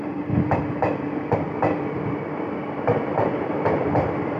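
Indian Railways passenger coaches rolling past, their wheels clacking over rail joints in quick pairs, a pair every second or so, over a steady rumble.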